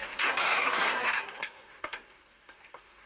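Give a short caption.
Steam hissing steadily and loudly from low on the side of an NG15 2 ft gauge steam locomotive.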